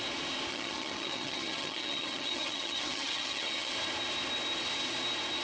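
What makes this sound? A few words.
jet engine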